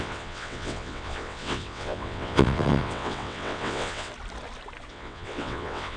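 Water splashing and lapping around a plastic sit-on-top kayak as it is paddled, with one sharp knock about two seconds in.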